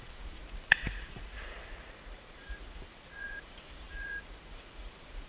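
Walking through dry grass and weeds, with rustling and handling noise on a body-worn camera. A single sharp click comes about half a second in, and a few brief, steady, high-pitched tones sound at irregular intervals.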